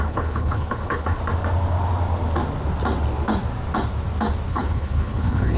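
Sponge dauber being tapped on an open Stampin' Up! ink pad to load it with ink: a fast run of light ticks, about seven a second for roughly two seconds, then a slower series of firmer taps about two a second.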